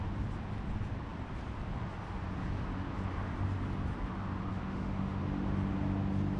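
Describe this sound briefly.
Road traffic: a motor vehicle's engine hum over a steady rush of traffic noise.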